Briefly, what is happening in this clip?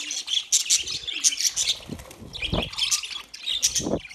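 A flock of budgerigars chattering and chirping continuously while pecking at seed, with many short sharp clicks of beaks at the food.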